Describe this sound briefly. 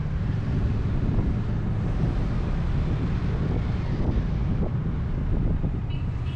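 Bajaj Dominar 400's single-cylinder engine running under way, with wind rushing over the microphone.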